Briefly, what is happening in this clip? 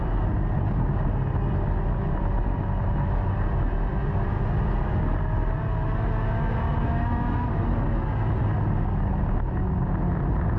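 Dirt-track race car's engine heard from inside the car, its pitch rising and falling several times with the throttle.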